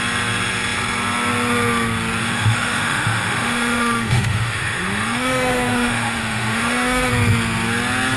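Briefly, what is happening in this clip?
Tuned 2008 Ski-Doo Summit 800 cc two-stroke snowmobile engine running at high revs through deep powder.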